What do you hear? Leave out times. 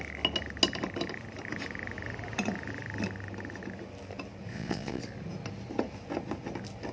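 Pliers and small metal parts clinking and tapping against an electric iron's metal soleplate.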